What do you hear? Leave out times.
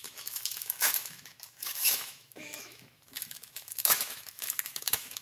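A Pokémon card booster pack's wrapper being torn open and crinkled by hand, in irregular crinkling bursts.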